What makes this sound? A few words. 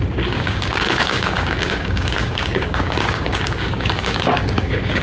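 snack bag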